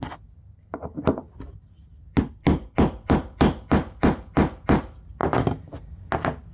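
A hammer striking a grommet-setting tool to set a metal grommet through fabric. A few light knocks come first, then a steady run of sharp blows, about three a second, and a few more blows after a short pause.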